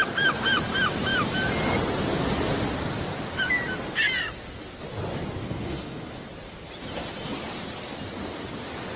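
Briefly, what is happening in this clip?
Wind and choppy loch water rushing and splashing around an inflatable canoe, heard as rough, uneven noise.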